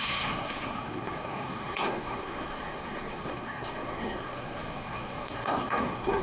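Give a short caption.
A metal spatula scrapes and knocks against a wok while stirring bitter gourd pieces in a thick sauce.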